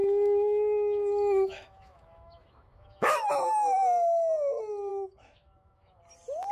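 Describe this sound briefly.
Jindo dog howling: long drawn-out howls that slide down in pitch, in three bouts.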